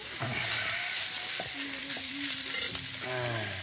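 Chicken pieces sizzling in hot oil in a metal wok, with a spatula stirring and scraping them around the pan.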